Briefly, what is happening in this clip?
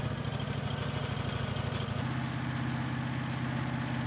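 Wood-Mizer LX150 portable bandsaw mill's engine running steadily.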